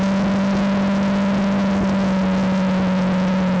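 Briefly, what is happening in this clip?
Kawasaki Ninja parallel-twin motorcycle engine running steadily at cruising speed, very loud, over a steady rushing noise.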